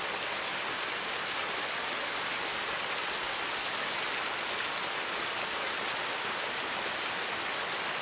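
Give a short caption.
Medium-sized waterfall: water falling and splashing without a break, a steady hiss with little deep rumble.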